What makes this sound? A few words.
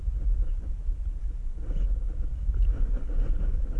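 rumble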